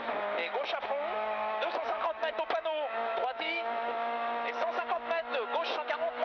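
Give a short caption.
Renault Clio Ragnotti rally car's four-cylinder engine under hard acceleration, heard from inside the cabin. The revs climb and drop back at each gear change, with a couple of brief lifts off the throttle.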